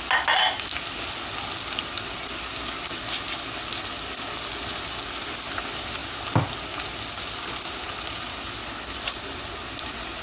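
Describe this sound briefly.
Sliced onions and whole spices (bay leaves, cinnamon stick) sizzling in hot oil in a stainless steel pot, stirred with a wooden spoon that knocks against the pot now and then.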